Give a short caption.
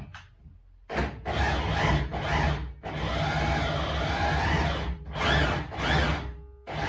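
Power drill driving a tilting car lift, run in about eight stop-start bursts under the load of raising the car.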